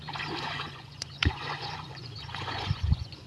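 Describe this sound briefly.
Soft sloshing and swishing of shallow paddy water as a person wades through it, dragging a push net. The sound comes and goes in gentle surges.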